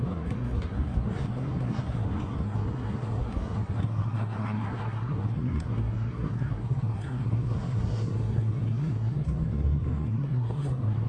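A loud, steady low rumble fills the background. Small clicks and mouth sounds of someone eating noodle soup with a plastic spoon from a paper cup sit over it.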